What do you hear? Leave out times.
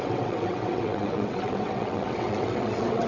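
Running noise inside an MTR M-Train electric multiple unit travelling through a tunnel.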